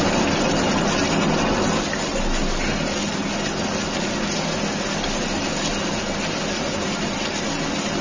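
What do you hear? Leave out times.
A pan of thick chicken curry simmering on the stove, giving a steady, watery rushing noise, with a few soft clicks as a plastic spoon stirs it.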